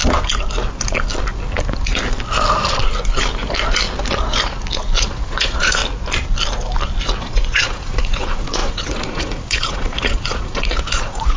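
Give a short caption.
Close-miked biting and chewing of latiao, Chinese spicy gluten strips: a dense run of small clicks and crackles.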